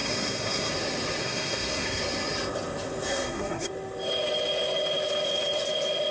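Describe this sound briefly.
Megaturn Smart 600M vertical turning centre cutting steel: a steady rubbing, scraping cutting noise with held whining tones.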